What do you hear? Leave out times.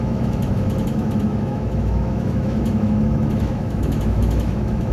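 Mercedes-Benz Citaro single-deck bus heard from inside the passenger cabin while under way: the diesel engine and drivetrain running, their pitch rising and falling as the bus picks up and changes speed. Interior fittings rattle and knock now and then.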